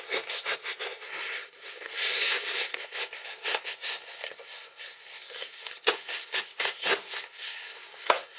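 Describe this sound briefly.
Cardboard parcel being opened by hand.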